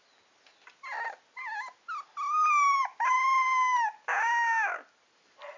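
Young puppy howling: a few short high calls, then three long howls held about a second each, then two brief calls near the end.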